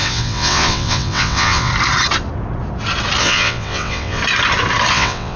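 Metal scraping and clinking as an exhaust manifold is worked loose and out from under a small-block Chevy 350: one long stretch of scraping, then two shorter bursts.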